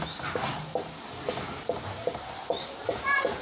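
Dry-erase marker writing digits on a whiteboard: a string of small taps, about two to three a second, one per stroke, with a few short squeaks of the tip on the board.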